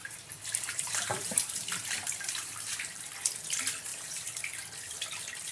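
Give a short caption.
Hands scrubbing small potatoes in a plastic basin of water, with splashing and sloshing and the potatoes knocking together.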